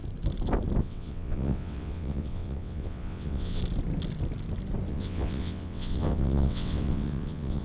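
Wind buffeting the microphone of a handlebar-mounted camera on a moving bicycle: a loud, steady rumble with a few short knocks from the ride.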